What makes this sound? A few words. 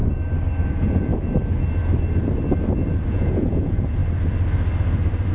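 train horn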